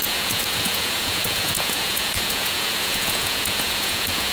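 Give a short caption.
Computer keyboard typing: scattered, irregular keystroke clicks, a few louder than the rest, over a steady hiss.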